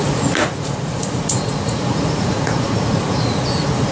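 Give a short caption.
Small metal parts of a camera lens focusing mount being handled.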